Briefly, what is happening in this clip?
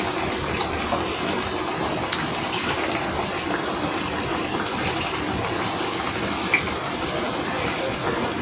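Lentil fritters (paruppu vadai) deep-frying in hot oil.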